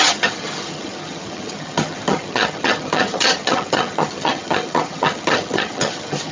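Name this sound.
rubber mallet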